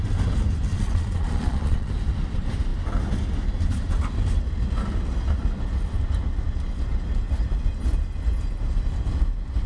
Montreal: Train Tracks in St. Henri - Train Tracks in St. Henri
equipment used: iPod DIY custom Binaural Headphone mounted mics DIY mic amplifiers and Belkin iPod interface
I wanted to capture the train sounds in St. Henri a historic rail hub of Quebec.It is a recoring of a complete train passing, with many different types of car going by so it makes it quite dynamic. Sadly you can hear my camera going off early in the recording, but i thought it was ok anyway...
QC, Canada, 26 January